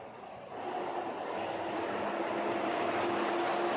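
A motor vehicle's engine hum drawing nearer and growing steadily louder, starting about a second in, with a steady droning tone over the rumble.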